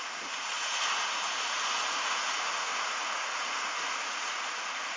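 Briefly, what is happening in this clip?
Sea surf breaking and washing over a stony cobble beach, a steady rush that swells louder with each incoming wave, several times over.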